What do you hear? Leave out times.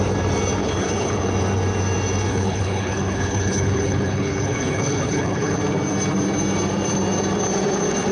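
Light turbine helicopter flying overhead, with a steady low rotor drone and a high turbine whine.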